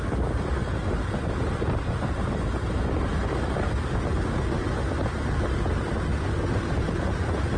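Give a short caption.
50cc moped engine running under way, with wind noise on the microphone.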